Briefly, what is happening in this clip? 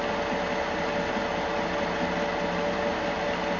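Metal lathe taking a turning cut on bar stock under power feed at about ten thousandths per revolution: a steady whine of several even tones from the running machine over the noise of the tool cutting.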